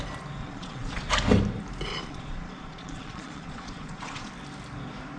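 Metal spatula and spoon working through thick fish-head curry in a metal pot, making soft wet sounds of gravy being stirred and lifted, with light scrapes against the pot. A short louder sound comes about one and a half seconds in.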